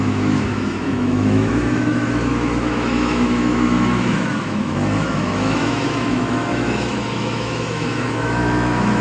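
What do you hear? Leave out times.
Petrol backpack brush cutter with a nylon-line head running and revving up and down as it cuts grass.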